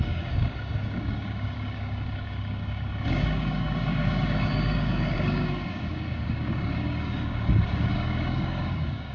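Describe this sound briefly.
Fiat 1380 DT tractor with an Iveco 180 hp diesel engine running under load while pulling a disc harrow, the steel discs crunching through soil and stubble.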